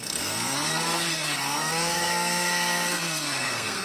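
Tanaka 23cc two-stroke brush cutter engine revved from idle, held at high revs for a couple of seconds, then let back down. It picks up quickly and runs strongly, showing a responsive, healthy engine.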